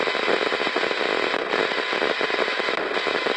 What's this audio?
I recorded a radio that was on no particular station hence the static :)